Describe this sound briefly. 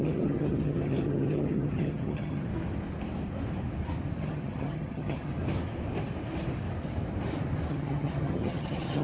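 Freight cars of a Norfolk Southern mixed manifest train rolling slowly past: a steady rumble of steel wheels on rail with clickety-clack over the joints.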